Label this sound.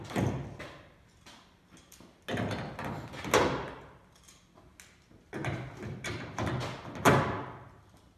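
workshop knocks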